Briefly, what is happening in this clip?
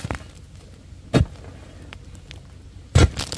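Hard objects clinking and knocking, glass or crockery.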